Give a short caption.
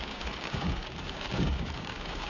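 Thunderstorm.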